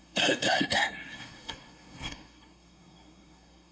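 A person's short vocal outburst, under a second long, with the pitch rising and falling, about a third of a second in. Two faint knocks follow, then a quiet room with a steady electrical hum.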